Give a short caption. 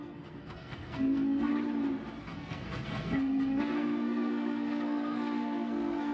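Norfolk & Western 611's steam whistle sounding the grade-crossing signal, long, long, short, long, as the 4-8-4 steam locomotive approaches the crossing. Its chord is held steady on each blast.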